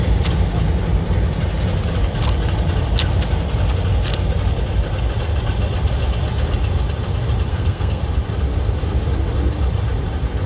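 Diesel locomotive engine running at low revs while shunting, a steady low rumble with a few faint clicks.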